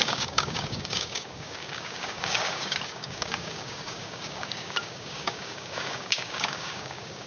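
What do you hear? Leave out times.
Split kindling sticks clattering and knocking as they are loaded into a small metal wood stove's firebox. Many sharp clicks and crackles throughout.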